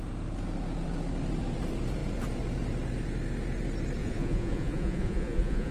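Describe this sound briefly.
Sany SY215C crawler excavator's diesel engine running steadily at low revs, growing louder as the open cab comes closer.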